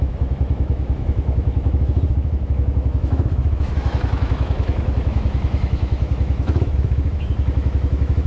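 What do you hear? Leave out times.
Motorcycle engine running steadily while riding, with an even, rapid pulse from the engine.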